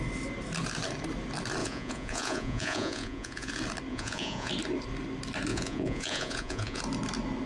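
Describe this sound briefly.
A plastic 3x3 Rubik's cube being turned by hand, its layers clicking and rasping in quick, irregular runs.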